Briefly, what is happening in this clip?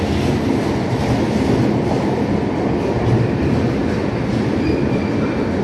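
Express train pulling into a station, its locomotive and passenger coaches rolling slowly past along the platform.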